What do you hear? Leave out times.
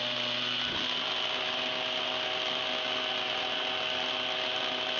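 Homemade turbocharger-based turbojet spinning up at start-up, with air blown into its intake: a steady whine dips.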